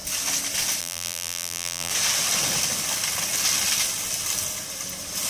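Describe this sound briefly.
Tracked excavator's diesel engine running steadily as its bucket tears into a brick and concrete-block building. Masonry and debris crash and clatter down again and again.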